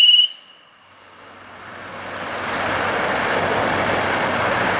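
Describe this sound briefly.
Flashing Fireworks FF1158 Millennial Falcon plastic-ship ground firework burning: a shrill whistle falling in pitch.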